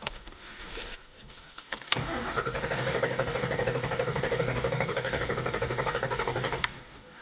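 Starter cranking the Whipple-supercharged 5.0 L V8 of a 2016 Ford Mustang GT for about five seconds, after a couple of clicks, without the engine catching. The fuel pump is not priming, which the owner takes for a bad fuel pump.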